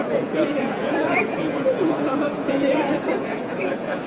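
Indistinct chatter of several people talking at once, a steady background babble of voices.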